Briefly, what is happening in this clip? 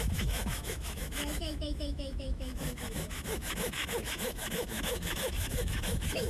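Small hand saw cutting a scrap block of lumber in steady back-and-forth strokes, an even rhythm of rasping saw strokes.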